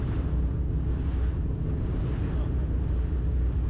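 A motor boat's engine running steadily, with wind buffeting the microphone and water rushing along the hull in surges.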